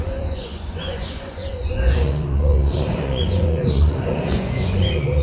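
Birdsong: a pigeon cooing in a repeated low phrase, with small birds chirping higher above it and a low rumble underneath.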